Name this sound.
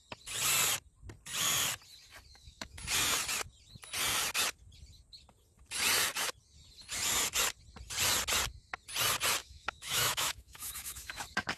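drill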